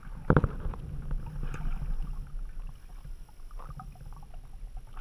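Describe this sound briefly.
Underwater sound heard through a camera's waterproof housing as a diver moves along the bottom: irregular muffled knocks and thumps over a low rumble.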